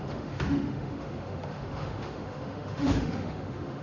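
Two dull thuds of boxing gloves landing in sparring, about two and a half seconds apart, over steady room noise.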